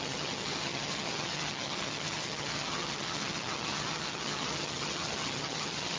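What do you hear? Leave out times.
A steady, even rushing noise with no tones or separate sounds in it.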